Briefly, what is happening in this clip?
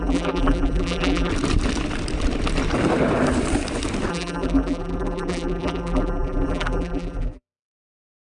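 Mountain bike descending rough, dry dirt singletrack: tyres crunching over loose ground and the bike rattling and clicking over bumps, with wind rumbling on the camera microphone.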